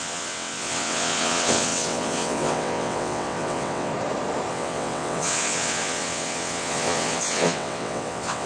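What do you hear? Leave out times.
Automatic fabric press machine and its conveyors in a textile factory running steadily, with several stretches of hiss.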